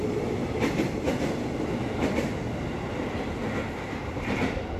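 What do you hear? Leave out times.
An electric commuter train (KRL) moving slowly along the platform, its motor hum rising a little.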